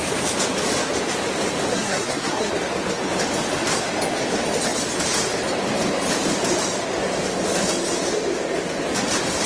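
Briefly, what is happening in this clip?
A freight train of tank cars rolling past: a steady rumble of steel wheels on rail, with frequent clickety-clack as the wheels cross rail joints.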